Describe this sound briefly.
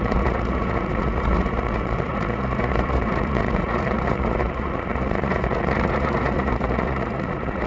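Motorcycle engine running steadily while riding, mixed with wind and road noise on the bike-mounted microphone.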